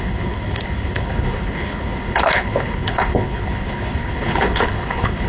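A small plastic buzzer being handled and pressed onto the inside of a plastic headlight cowl: a few scattered light clicks and taps, the loudest about two seconds in.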